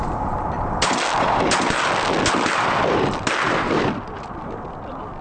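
A few distant shotgun shots in quick succession over about three seconds, each with a smeared tail, heard over a steady low rush of wind on the microphone.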